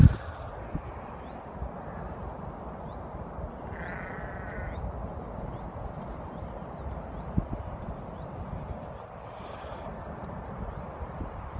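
Breeze buffeting the microphone as a steady low rumble. About three and a half seconds in comes a bleating animal call of about a second, and faint short high chirps sound now and then.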